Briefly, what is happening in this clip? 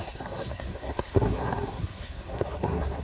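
Wind buffeting the camera's microphone.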